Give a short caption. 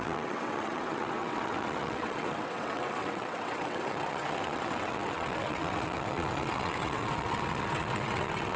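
Engines running steadily at idle in a dense background of mixed noise.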